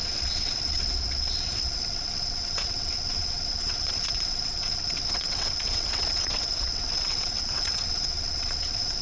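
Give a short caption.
Night insects, crickets among them, trilling steadily and high.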